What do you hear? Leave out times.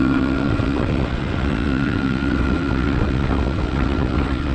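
Beta RR 125 LC enduro motorcycle's single-cylinder engine running while riding.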